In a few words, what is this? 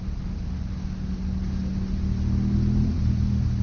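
engine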